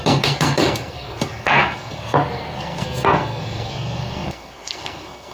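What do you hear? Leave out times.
Steel cake tin and plate knocking and clattering against a wooden chopping board in a quick run of sharp knocks, as a tin of steamed kothimbir vadi is turned out onto the board.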